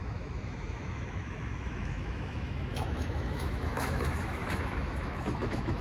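A car driving over a railroad grade crossing, its tires knocking and clattering over the rails from about two and a half seconds in, over a steady low rumble.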